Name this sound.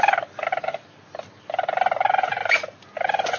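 weasel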